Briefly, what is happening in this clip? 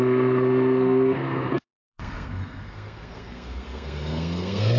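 Straight-piped 2.0 TDI diesel of a Seat Leon FR with a downpipe, driving past under power.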